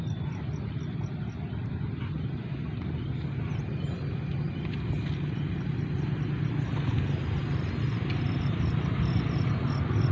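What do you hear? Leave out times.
Steady low outdoor rumble.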